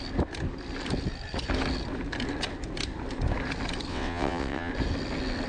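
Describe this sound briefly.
Mountain bike riding fast down a dirt singletrack: tyres rolling over the ground, with many short knocks and rattles from the bike over rough terrain.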